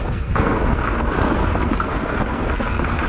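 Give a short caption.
Mountain bike descending fast on a dirt trail: wind buffeting the camera microphone over tyres rolling on dirt and rock, with constant small rattles and clicks from the bike.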